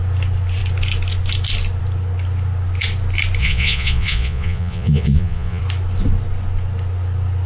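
A small screwdriver clicking and scraping against the screws on the internal plate of a Mitchell 300 spinning reel, in two short runs of quick ticks. About four and a half seconds in come a few dull thumps, louder than the clicks, over a steady low hum.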